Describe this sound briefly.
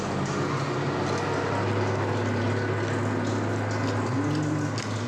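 Close-up eating sounds: a man chewing a mouthful of rice and noodles eaten by hand, with scattered wet clicks and smacks. They sit over a steady rushing hiss and a low hum.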